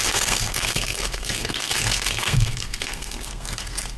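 Foil wrapper of a hockey card pack crinkling as it is torn open by hand. The crackling comes in bursts, strongest over the first two seconds, then fades.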